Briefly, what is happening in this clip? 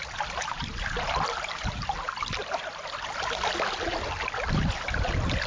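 Dunajec river water rushing: a steady hiss of flowing water, broken by repeated surges of low rumble that are louder than the hiss.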